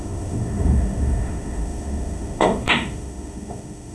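A snooker shot: the cue tip strikes the cue ball with a soft knock about two and a half seconds in, and a fraction of a second later the cue ball hits a red with one sharp, loud click, sending the red toward the corner pocket.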